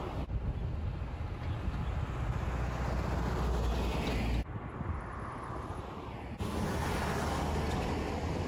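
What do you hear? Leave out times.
Heavy road traffic: diesel trucks, including a tractor-trailer pulling an empty container chassis, along with cars and a bus passing through an intersection with engine rumble and tyre noise. The rumble swells as big trucks go by, and the sound changes abruptly several times.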